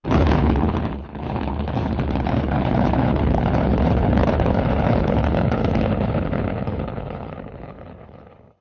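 Rocket engine roar, a loud, even rushing rumble that starts suddenly and dips briefly about a second later. It holds steady, then fades and cuts off just before the end.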